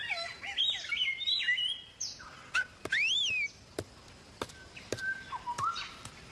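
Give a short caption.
Palm cockatoo calling: a string of varied whistled notes that glide up and down, with several sharp clicks in between.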